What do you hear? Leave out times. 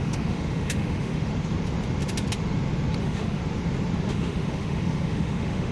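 Steady low drone of a jet airliner's cabin in cruise flight, engine and airflow noise.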